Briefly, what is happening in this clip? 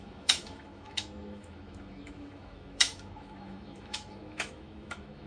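Plastic clicks and snaps from the lever-action mechanism of a LEGO Winchester 1887 replica being worked by hand: about nine sharp clicks, spaced irregularly. The action is sticking because something is jamming it.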